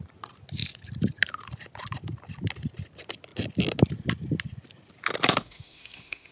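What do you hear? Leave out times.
Irregular clicks, knocks and scrapes of hands handling a chainsaw's plastic housing, its caps and controls; the engine is not running.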